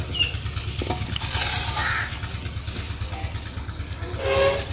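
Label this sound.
ambience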